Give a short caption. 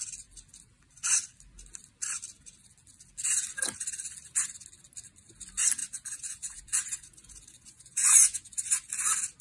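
Small hobby servo motors moving the fingers of a 3D-printed robotic hand, each move a short high-pitched buzz.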